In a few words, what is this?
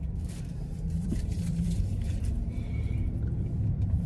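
car interior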